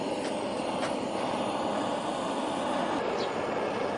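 Handheld butane cartridge torch burning with a steady, loud rushing flame, played on charcoal briquettes to light them.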